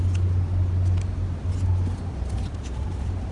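Origami paper crinkling and rustling in short, faint ticks as it is folded and pressed between the fingers, over a low steady hum.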